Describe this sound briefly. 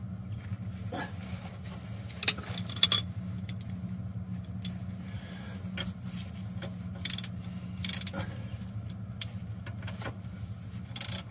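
Scattered metal clinks and knocks as a dozer's oil drain plug is threaded back in by hand and snugged up with a ratchet. A steady low hum runs underneath.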